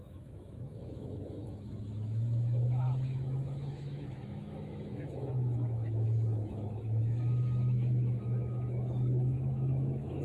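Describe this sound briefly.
A motor vehicle's engine running nearby.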